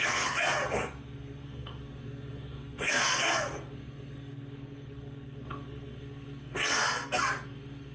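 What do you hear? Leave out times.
African grey parrot making coughing sounds.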